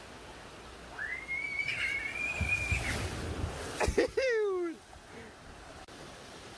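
Water rushing down a waterslide, with a rider splashing into the run-out lane. A long high-pitched tone rises and holds for nearly two seconds before the splash, and a loud cry sliding down in pitch comes as the rider lands.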